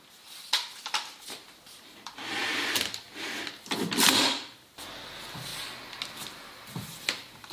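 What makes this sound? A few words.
wood knocking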